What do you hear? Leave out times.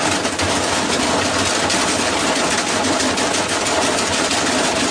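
Front-loading washing machine spinning hard out of balance, its cabinet shaking and banging in a loud, continuous rapid clatter as the door flaps and the metal panels rattle and break away. The machine is destroying itself.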